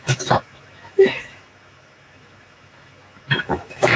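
Wooden drop spindles knocking together as they are handled in a basket: a couple of sharp clicks early, then a few more near the end, with a short vocal sound about a second in.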